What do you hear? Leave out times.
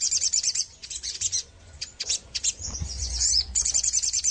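Caged sogon (sunbird) singing hard.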